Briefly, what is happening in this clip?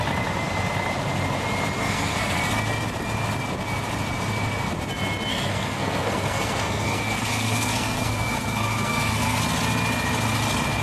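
Caterpillar 631E wheel tractor scraper loading its bowl while a Caterpillar D10N dozer pushes it from behind: heavy diesel engines running hard under load. A high whine wavers slowly in pitch over the engine noise.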